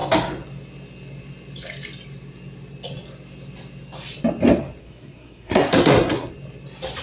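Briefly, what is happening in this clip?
Kitchen clatter: dishes and utensils knocking and clinking now and then, with water running from a tap for a stretch.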